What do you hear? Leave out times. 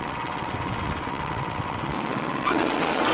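Small gasoline engine of a portable band sawmill running steadily.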